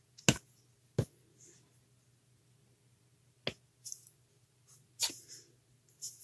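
Small handling sounds of sculpting work: two sharp clicks close together about half a second in, then softer taps and short scratchy rustles as a sculpting tool works polymer clay in a metal pendant bezel, over a faint steady hum.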